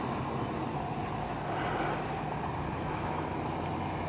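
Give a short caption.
Low, steady drone of the DC-3's twin radial piston engines running at low power on the runway.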